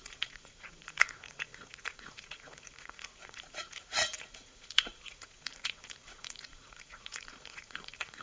Katze schmatzt und leckt Schüssel aus
Cat eats smacking and licking out bowl